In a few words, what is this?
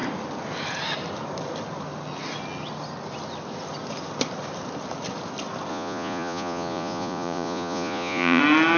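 cattle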